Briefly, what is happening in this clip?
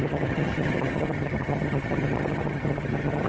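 Honda motorcycle riding along a road, engine running under heavy wind buffeting on the microphone.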